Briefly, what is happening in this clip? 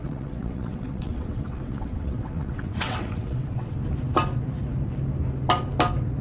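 A metal utensil stirring chicken in sauce in a wok.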